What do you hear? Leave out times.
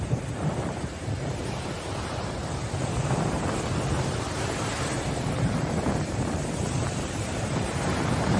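Small waves breaking and washing up onto a sandy beach.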